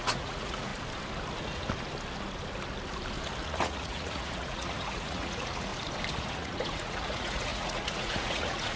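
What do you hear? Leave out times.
Steady rush of water flowing along a narrow concrete river channel.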